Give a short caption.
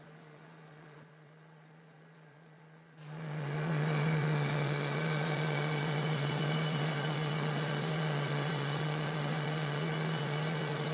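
Universal testing machine loading an M48×3 bolt in tension.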